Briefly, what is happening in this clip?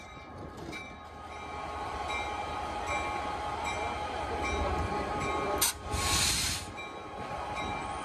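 Santa Fe #108 diesel locomotive rolling in and running alongside, its engine rumbling low.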